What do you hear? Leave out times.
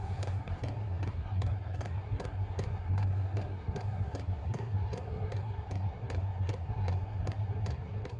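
Chinese diesel air heater running: its blower motor gives a steady low hum with a steady whine above it. Many quick clicks run through it, from the heater's ticking fuel pump and rain.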